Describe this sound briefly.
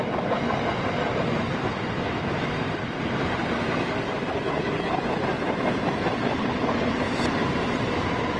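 Empty container flat wagons of a freight train rolling past at speed, a steady, unbroken noise of steel wheels on the rails.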